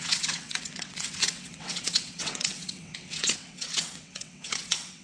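Thin plastic crinkling and crackling in quick, irregular bursts as hands handle a plastic wrapping and a rubber band.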